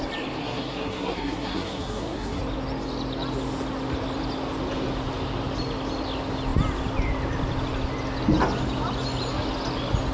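Wind noise on the microphone and a steady low machine hum while the booster ride stands still at the top, with faint bird chirps. There are a couple of short knocks in the second half, and the hum stops shortly before the end.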